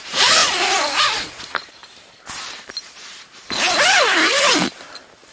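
Zipper of a camouflage tent door pulled in two long rasping strokes, each about a second, their pitch rising and falling with the speed of the pull.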